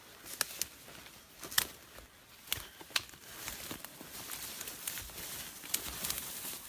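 Footsteps pushing through dry grass and brush, with irregular sharp crackles of stalks and twigs snapping underfoot.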